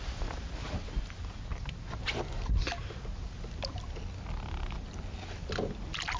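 Light water splashes and sloshing as a bass is lowered over the side of a boat by hand and released into the lake, with a single dull thump a little before the middle and a quick flurry of splashes near the end.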